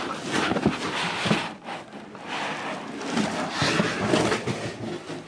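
A large cardboard shipping box being tipped and pulled off its contents: cardboard scraping and rustling, with foam packing blocks rubbing, in irregular bursts.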